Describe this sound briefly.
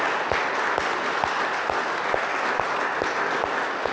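A small congregation applauding in the pews.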